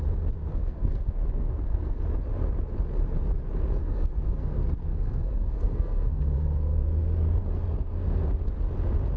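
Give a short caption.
Steady road noise heard from inside a moving car's cabin: a continuous low rumble of the engine and tyres running on a wet road.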